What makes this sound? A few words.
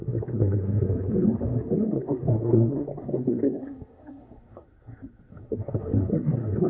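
sea waves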